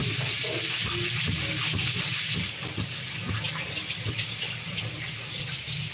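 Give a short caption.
Water running from a kitchen tap into a stainless steel sink while something is washed under the stream, with small knocks and clinks.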